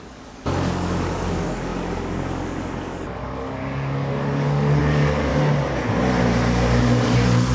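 A motor vehicle's engine running close by in the street, with the hiss of traffic. It starts abruptly just under a second in and grows louder from about halfway through, its pitch shifting as if changing speed.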